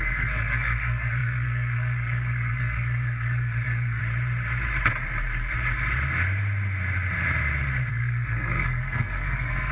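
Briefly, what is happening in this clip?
Modlite dirt-track race car's engine idling steadily, heard from inside the cockpit.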